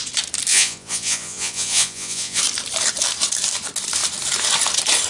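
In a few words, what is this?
foil wrapper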